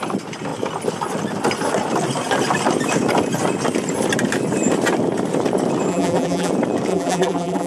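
Hooves of several draft horses clopping on a dirt track as they pull carriages and wagons, over a steady rumble of the spoked wagon wheels rolling.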